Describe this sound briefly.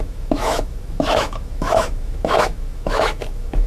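Sealed cardboard baseball-card hobby boxes being slid and shuffled against each other by hand.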